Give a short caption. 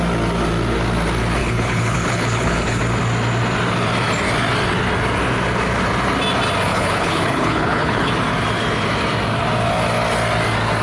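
Road traffic passing at night: cars, trucks and motorcycles, with continuous engine and tyre noise.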